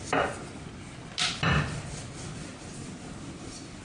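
Wooden rolling pin knocking against the rolling board while puri dough is rolled out. There is one light knock about a third of a second in, then a louder pair of sharp knocks close together about one and a half seconds in.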